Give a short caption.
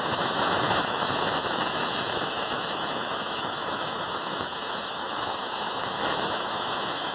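CNC plasma cutter torch cutting sheet metal: a steady, loud hiss of the arc and air jet.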